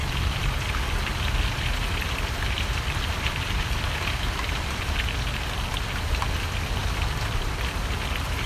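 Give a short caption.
Steady crackling hiss over a low hum, with no distinct knocks or other separate sounds.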